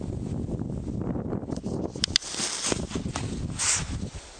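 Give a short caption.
Steady wind rumble on the microphone, broken by a few brief knocks.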